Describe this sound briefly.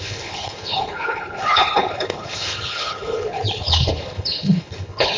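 A spoon stirring dry gram flour and spices in a bowl: faint scraping with a few light clinks of the spoon against the bowl.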